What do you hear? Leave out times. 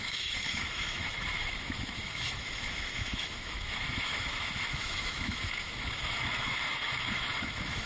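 Wind buffeting the microphone while skiing downhill, with skis sliding and scraping over snow.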